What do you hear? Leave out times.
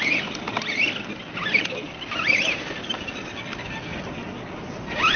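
Electric motors of radio-controlled trucks whining, rising and falling in pitch again and again as the throttle is worked, with a hiss of the wheels on grass.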